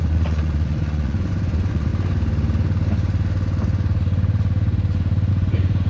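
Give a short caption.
Engine of a miniature Hymek-outline locomotive running steadily under way.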